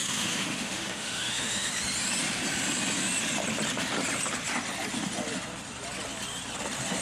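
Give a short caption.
Radio-controlled monster trucks racing across dirt, their motors and gears whining up and down in pitch as they accelerate, over the rush of tyres on dirt.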